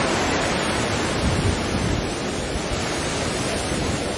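Baltic Sea waves washing ashore: a steady surf hiss, swelling slightly about one and a half seconds in.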